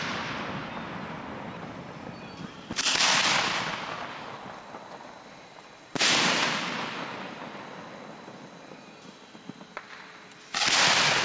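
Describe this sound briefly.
Aerial fireworks shells fired from ground mortar racks: about a dozen sharp booms, each trailing off in a long echo.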